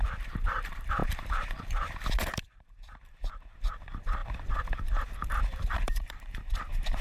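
A giant schnauzer running, heard close from a camera strapped under its chin: rhythmic breathing and stride at about four beats a second, with thuds and knocks from the mount. It goes briefly quieter about two and a half seconds in and again near the end.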